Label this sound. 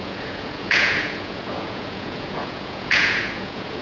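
finger snap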